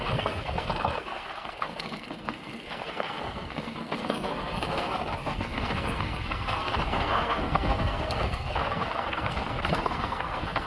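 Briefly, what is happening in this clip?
Mountain bike running down a rough enduro trail: tyres rolling and clattering over rocks and dirt, with the bike rattling over the bumps.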